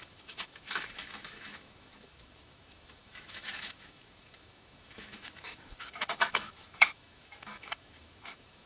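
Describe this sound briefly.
Screwdriver and hands at work on the opened Beosound 9000 CD player as it is screwed back together: scattered light clicks and ticks with short scrapes of plastic and metal parts.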